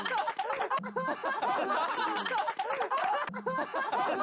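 Several young men laughing hard together, loud and overlapping.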